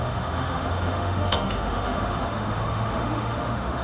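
Glass tumblers clinking twice in quick succession about one and a half seconds in as they are washed by hand in a pot of water. A steady low rumble runs underneath.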